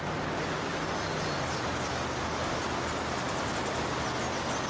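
Steady rushing of a creek in flood, running over its banks. Faint high bird chirps come through it now and then.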